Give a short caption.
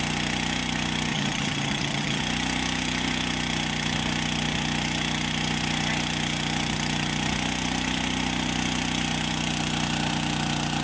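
A small engine running steadily at an even speed, an unchanging low hum.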